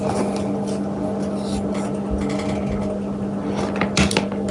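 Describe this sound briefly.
Clear plastic bag crinkling and crackling in irregular bursts as a cat shifts inside it and paws at a plastic back-scratcher. A steady low hum runs underneath.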